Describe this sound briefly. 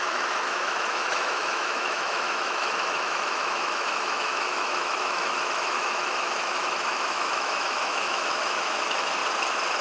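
Steady hum of busy city-street traffic, cars, vans and buses running past.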